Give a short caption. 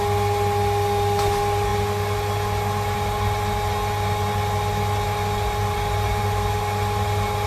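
Siemens Synchropower vacuum cleaner running steadily, its wand nozzle sucking at a fur foxtail on the floor, with a steady motor whine over the airflow rush.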